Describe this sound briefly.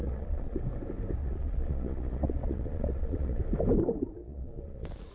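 Action-camera microphone submerged in river water: a loud, muffled underwater rumble with gurgling bubbles as hands and a released trout churn the water.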